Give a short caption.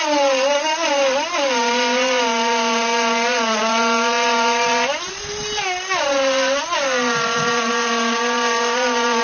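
Handheld router routing a recess in a laminated wood panel through a clamped template.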